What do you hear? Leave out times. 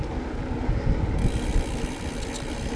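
Wind rushing over the microphone while riding a bicycle at speed.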